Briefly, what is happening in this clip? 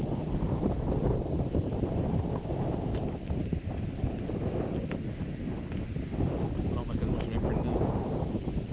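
Strong wind buffeting the microphone of a camera riding on a moving kite buggy: a dense, low rumble that swells and dips throughout.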